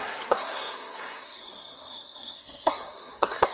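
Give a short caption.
Fireworks display: a rapid, continuous run of bangs and crackling, with repeated high whistles falling in pitch through the first two-thirds.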